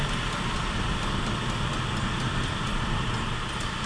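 Cabin noise in a SEAT Leon Cupra 300 on the move, from its 2.0-litre turbocharged four-cylinder and the tyres on the road. The engine's steady note fades in the first moment as the throttle eases, leaving an even rumble of road and engine noise.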